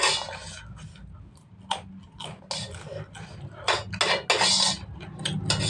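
A metal spoon scraping and clinking against the inside of a nonstick wok, scooping up the last bits of noodles, in a quick run of short scrapes and clicks.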